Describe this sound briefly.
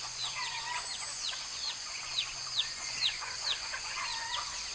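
Farmyard chickens.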